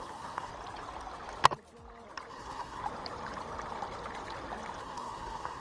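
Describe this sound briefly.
River water running over stones in the shallows, a steady rushing close to the microphone.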